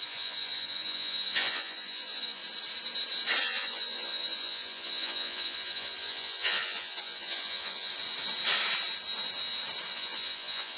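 Small steam tank locomotive moving off slowly: four sharp exhaust chuffs, two to three seconds apart, over a steady hiss.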